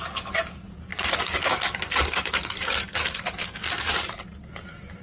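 Crinkling and rustling of a plastic candy-kit wrapper as it is handled and opened, a dense run of fine crackles from about a second in that dies away a second before the end.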